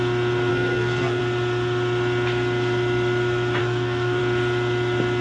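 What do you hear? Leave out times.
Steady electric hum from the powered-up Sunlike RD-750 radial drill press on its three-phase supply, with a few faint clicks as the machine is handled.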